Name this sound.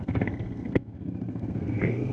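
motorcycle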